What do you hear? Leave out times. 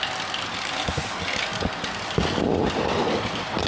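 Bagless upright vacuum cleaner running while it sucks up confetti and small debris, with irregular crackling and rattling as the bits are drawn in. The noise swells and drops in uneven bursts as the vacuum is pushed over the pieces.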